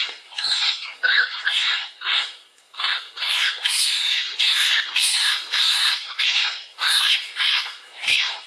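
Several monkeys giving high-pitched calls in quick succession, about two a second, with a short lull about two and a half seconds in.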